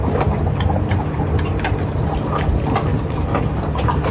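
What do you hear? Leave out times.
Dogs eating raw chicken: wet chewing, licking and crunching of bones, heard as a dense run of small clicks and crackles, over a steady low hum.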